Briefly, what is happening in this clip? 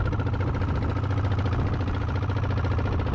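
Fishing boat's engine running at a steady speed while trolling, a continuous low chugging drone, with water rushing along the hull.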